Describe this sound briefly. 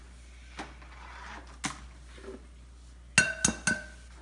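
Eggs being cracked over a glass bowl.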